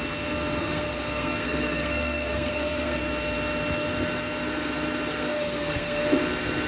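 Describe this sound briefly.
JCB backhoe loader's diesel engine running under load with a steady whine, as the rear bucket digs wet clay.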